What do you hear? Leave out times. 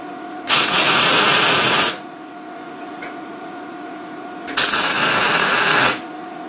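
Electric arc welding on steel.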